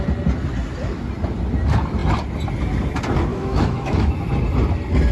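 Toyama Chiho Railway 7000-series streetcar passing close by at low speed: a low rumble from its running gear, with a run of sharp clacks as its wheels go over the track, loudest about two seconds in.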